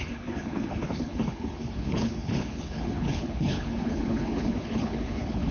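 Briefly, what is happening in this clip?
Locomotive-hauled passenger train pulling slowly out past the platform: coach wheels clacking over rail joints.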